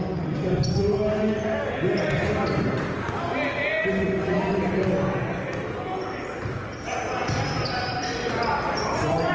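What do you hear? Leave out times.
A basketball bouncing on a hardwood gym floor amid continuous voices of players and onlookers, echoing in a large hall.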